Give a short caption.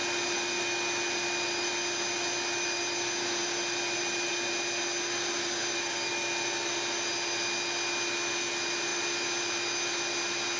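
Dremel rotary tool with a cutoff wheel switched on and running at a steady high whine.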